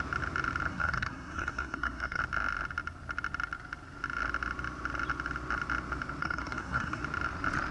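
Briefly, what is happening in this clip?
Motorcycle riding noise picked up by a bike-mounted camera: a steady engine-and-wind drone with a rapid flutter and low rumble.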